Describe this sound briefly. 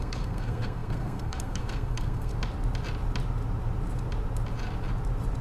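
Metal knitting needles clicking and scraping against each other as a row of knit stitches is worked in wool, in many small, irregular ticks, over a steady low hum.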